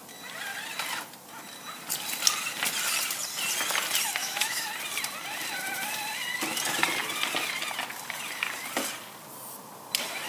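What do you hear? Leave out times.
Traxxas Summit electric RC truck's motor and gearing whining, the pitch rising and falling with the throttle, along with its tyres on rock and gravel.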